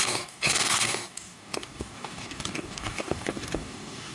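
Airsoft rifle firing two short full-auto bursts in the first second or so, a rapid rattle of shots. These are followed by scattered fainter clicks and snaps.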